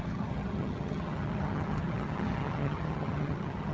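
Stretch limousine's engine idling close by, a steady low hum, with street traffic noise behind it.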